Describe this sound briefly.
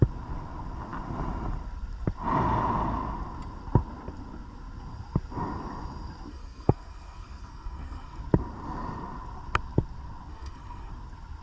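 Underwater scuba diver's breathing.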